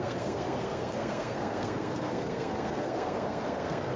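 Footsteps on a hard floor, a few faint separate steps over steady background noise.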